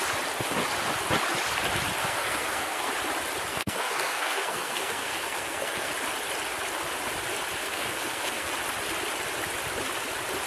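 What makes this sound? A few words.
stream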